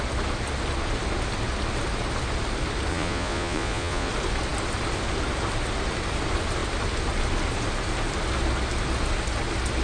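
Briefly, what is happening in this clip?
Steady rain from a small thunderstorm, falling without a break, with scattered close drops ticking through it.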